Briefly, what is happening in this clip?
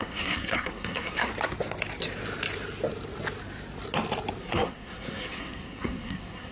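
Chopsticks working noodles in paper cup-noodle cups and fingers handling a plastic food package: scattered sharp clicks and crackles.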